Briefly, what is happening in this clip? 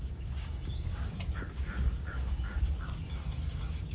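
Birds calling in many short, repeated chirps over a steady low rumble.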